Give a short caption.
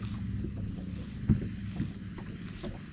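Hobie Pro Angler 14 kayak on the water: a steady low hum with a few irregular knocks and clunks on the hull.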